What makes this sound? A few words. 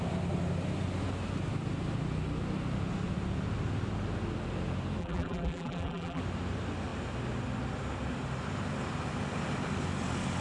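truck engine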